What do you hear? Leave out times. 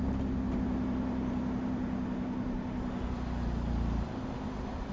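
Car engine running with road noise, heard from inside the cabin of a moving car.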